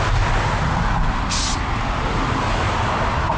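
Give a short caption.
Aerosol spray paint can fitted with an Astro fatcap hissing in four short bursts.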